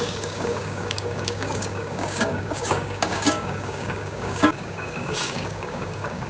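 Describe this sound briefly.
Raw potato matchsticks being tipped and pushed by hand from a stainless steel bowl into a saucepan of boiling water, with several sharp metal clinks of the bowl and a spoon against the pot, over the steady hiss of the boiling pot.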